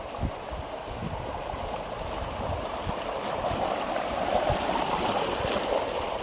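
Steady rushing of flowing water, swelling in the middle and easing toward the end, with faint low thumps beneath it.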